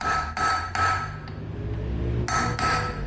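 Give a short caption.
Steel hammer blows driving M8 steel dowels into a Holden Ecotec L67 V6 crankshaft flange through the flywheel: four runs of quick sharp strikes with short pauses between them, each blow with a brief metallic ring.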